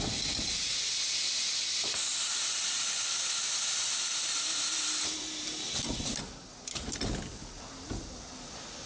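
Door gasket welding machine's pneumatic clamps clacking shut, then a steady hiss of compressed air that gets louder about two seconds in and stops suddenly a few seconds later. A few clacks and knocks follow as the clamps open and the welded gasket corner is handled.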